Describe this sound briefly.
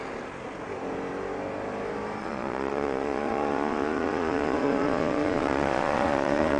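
Motorcycle engine pulling under throttle.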